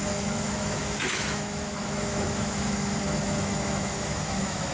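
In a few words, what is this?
crane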